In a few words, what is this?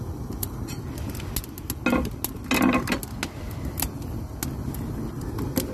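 cooking pot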